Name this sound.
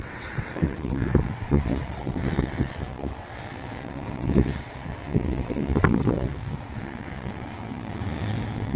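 crow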